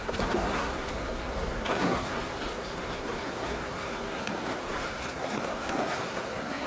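Shallow river water running and splashing around a brown bear's legs as it wades and paws at a salmon, with a few sharp knocks and faint high chirps over the steady water noise.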